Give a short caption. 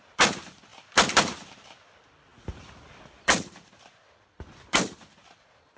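Semi-automatic AR-style rifle firing through a course of fire.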